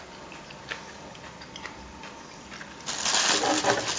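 Camera being handled and moved, rubbing against the microphone: a few faint clicks, then a loud crackling rustle for about the last second and a half.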